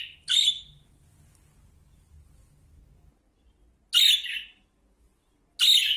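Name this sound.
budgerigar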